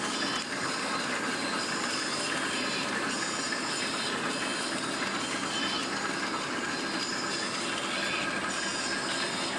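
A 6mm plastic straw bending machine running steadily, with a continuous dense mechanical rattle from its moving parts and conveyor.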